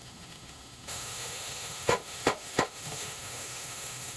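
Food frying in a pan on a portable gas burner: a steady sizzle that gets louder about a second in, with three sharp knocks in quick succession around the middle.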